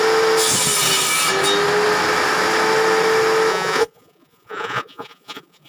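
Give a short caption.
Table saw with its blade mounted through a plywood bench top, running with a steady hum while ripping wood strips.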